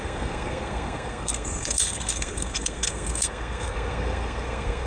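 Metal climbing hardware, carabiners and rope gear, clinking and jangling: a cluster of sharp clinks over about two seconds, the loudest near the middle, while the rope is being fastened.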